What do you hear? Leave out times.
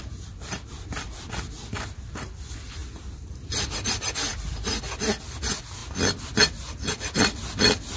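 Steel hoof rasp drawn back and forth across a barefoot horse's hoof, filing it down in repeated strokes.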